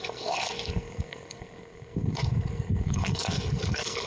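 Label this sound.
fish splashing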